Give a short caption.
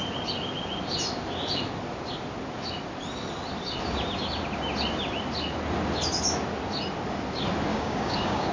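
Small birds chirping and trilling in the background, many short high calls scattered throughout, over a steady low hum of ambient noise.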